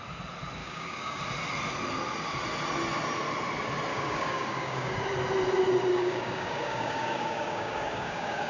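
Saikyo Line E233-series electric train pulling in alongside the platform and slowing, its motors whining in several tones that slide slowly down in pitch over a growing rumble of wheels on rail. A short squeal, the loudest moment, comes about five seconds in.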